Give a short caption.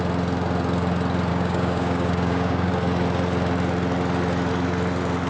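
Masport Rotarola rear-roller rotary mower's small petrol engine running steadily at an even pitch while the mower is pushed across the lawn.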